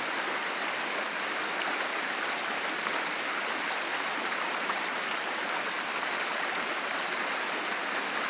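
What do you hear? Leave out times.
Fast, shallow creek rushing over a rocky riffle: a steady, even rush of water.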